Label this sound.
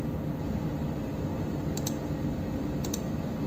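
computer mouse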